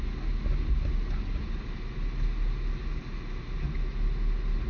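Jet boat engine running with a steady low rumble.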